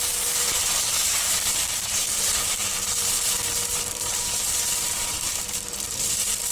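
Dosa batter sizzling on a hot cast-iron tawa as a ladle spreads it out in circles, a steady high hiss that slowly fades as the batter settles.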